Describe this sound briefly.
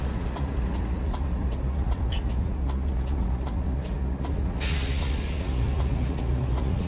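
Heavy-goods-class motorhome driving, its engine droning steadily under many small rattles and clicks.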